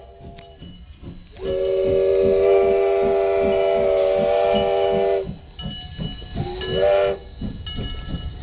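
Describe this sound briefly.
Steam locomotive whistles sounding several notes at once.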